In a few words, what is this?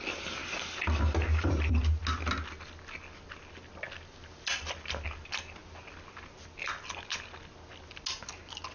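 eating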